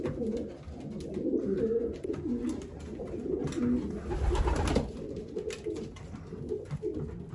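Racing pigeons cooing in the loft, several low coos overlapping throughout. A short burst of noise comes about four seconds in.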